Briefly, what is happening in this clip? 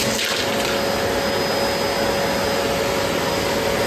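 Bosch bagless canister vacuum cleaner running steadily.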